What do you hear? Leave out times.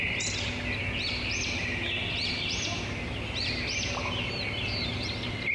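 Small birds chirping and twittering in bursts, over a faint steady hum.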